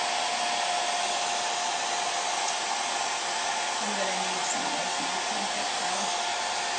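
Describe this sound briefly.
Handheld blow dryer running steadily, a constant hiss with a steady whine, drying freshly brushed crackle medium so that the crackle forms.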